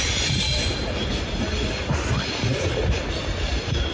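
Class 390 Pendolino electric train pulling away and drawing off into the distance: a low rumble of wheels on track with irregular low thuds and faint wheel squeal.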